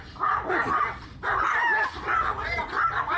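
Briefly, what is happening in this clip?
Two small Chihuahua-type dogs barking and snarling at each other in rapid, nearly continuous growl-like barks.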